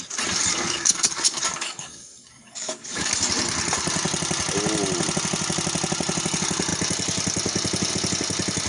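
Rear-tine tiller's small single-cylinder engine being started: it cranks and sputters unevenly for a couple of seconds, then about three seconds in it catches and runs with a steady, even beat. It starts now that it has fuel; lack of gas was all that kept it from starting.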